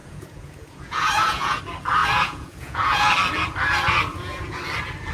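Four harsh, honking animal calls, each about half a second long, coming in two pairs from about a second in.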